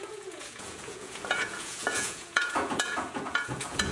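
Metal ladle stirring and scraping whole spices (cardamom pods, a nutmeg) around the bottom of a dark pot as they roast, in a string of separate scrapes and clicks over a faint sizzle.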